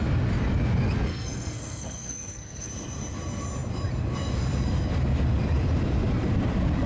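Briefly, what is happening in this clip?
Double-stack intermodal freight train's well cars rolling past: a steady rumble of steel wheels on rail.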